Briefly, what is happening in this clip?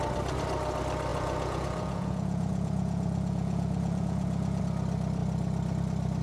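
Allis-Chalmers B tractor's four-cylinder engine running steadily as the tractor drives.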